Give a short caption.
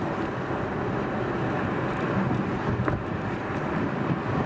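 A car driving steadily on a paved road: continuous tyre and road noise with a low engine hum.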